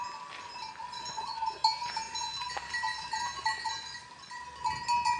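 Bells on a grazing flock of goats and sheep, clinking and ringing irregularly as the animals move.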